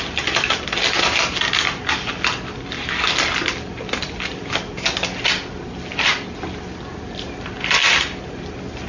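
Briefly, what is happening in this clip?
Metal kitchen tongs clicking and scraping against a parchment-lined metal baking tray while cooked spaghetti is spread out and evened.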